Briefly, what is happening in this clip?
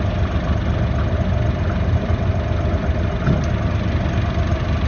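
Honda Acty HH5's three-cylinder engine running steadily, heard close up through the open engine hatch, with a steady whine over the engine noise.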